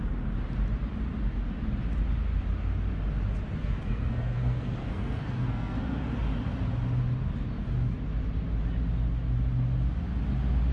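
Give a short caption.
Road traffic: vehicle engines humming over a steady low rumble.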